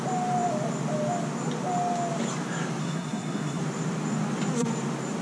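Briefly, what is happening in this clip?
Honeybees buzzing steadily around an opened hive.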